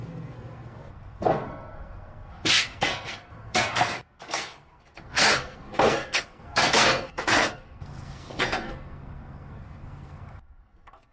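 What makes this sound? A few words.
metal pipes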